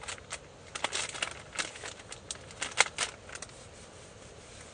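Plastic tissue packet crinkling and crackling as a tissue is pulled out, in a run of sharp, irregular crackles that die away about three and a half seconds in.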